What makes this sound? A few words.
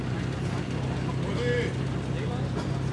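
car engine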